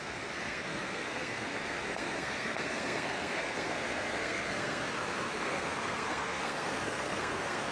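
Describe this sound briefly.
Steady rush of a river's flowing water.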